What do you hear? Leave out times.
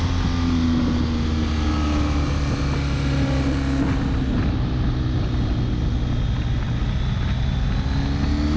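BMW R 1250 GS HP Rallye's 1254 cc boxer twin pulling under way on the road, its pitch rising and falling with the throttle.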